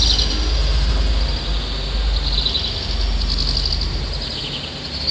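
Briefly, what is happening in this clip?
Small birds chirping.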